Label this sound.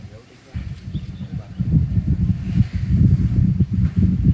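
wind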